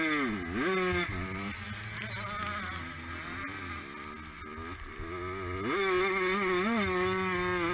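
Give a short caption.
Dirt bike engine, with a freshly rebuilt top end, revving hard.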